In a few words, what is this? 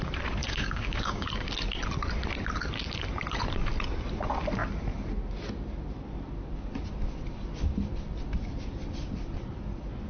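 crunching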